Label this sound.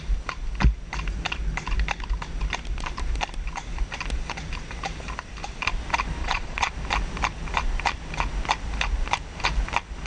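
horse hooves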